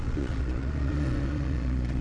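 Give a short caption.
Husqvarna Nuda 900's parallel-twin engine pulling hard through the gears.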